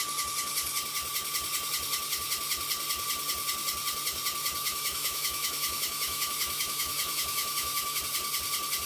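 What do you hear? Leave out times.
Lawn tractor engine cranking on its electric starter without firing.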